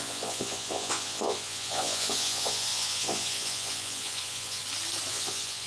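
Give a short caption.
Pieces of raw green banana and potato frying in hot oil in a non-stick pan: a steady sizzle with scattered crackles and soft knocks as more pieces go in.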